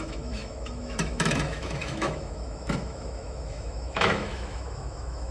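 Metal cooking racks being slid into and knocked against the stainless-steel rails of a Kalpen K15 air fryer oven: about ten irregular clinks and knocks, the loudest a little under one and a half seconds in and just past halfway.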